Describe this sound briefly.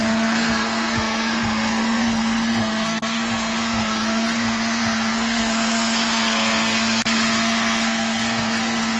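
Car engine running at low revs.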